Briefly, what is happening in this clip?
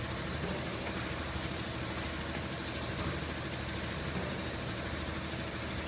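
Automatic piston filling and screw-capping machine for engine-oil bottles running continuously: a steady mechanical hum with a constant high whine over it.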